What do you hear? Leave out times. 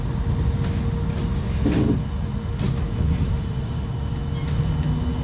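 Trolleybus running, heard from inside the passenger cabin: a steady low rumble with a constant electric hum.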